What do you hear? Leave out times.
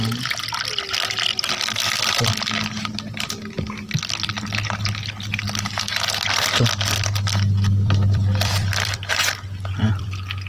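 Water pouring from a plastic pitcher into a pot packed with bananas and lined with a plastic bag, splashing and trickling over the fruit and plastic.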